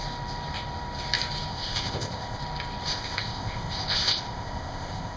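Soft rustling and brushing as a vinyl-covered lead shield is handled and tucked into place: a few faint scuffs, the loudest about four seconds in, over a faint steady hum.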